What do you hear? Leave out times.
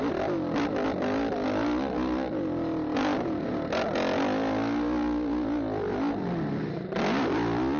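Motocross bike engine revving hard, its pitch climbing and dropping over and over as the rider works the throttle and gears around the track, with frequent sharp knocks and buffets over the helmet-mounted microphone.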